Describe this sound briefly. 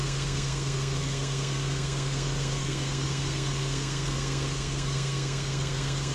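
Helicopter in flight: a loud, steady drone of engine and rotors, with a strong low hum that holds one pitch throughout.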